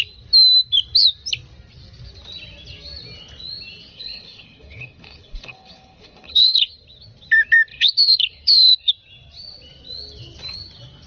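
Oriental magpie-robin singing: loud, clear whistled notes in two bursts, near the start and again from about six and a half to eight and a half seconds in, with softer, quicker warbling in between.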